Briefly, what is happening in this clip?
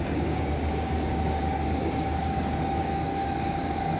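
Malkit 997 combine harvester running at work with its maize header engaged: a steady engine drone under a constant high-pitched whine from the machine's drives.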